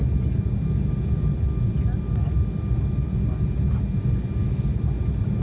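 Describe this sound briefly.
Cabin noise of an Embraer 190 jet airliner landing and rolling out on the runway: a steady, loud low rumble of its twin GE CF34 engines and airflow.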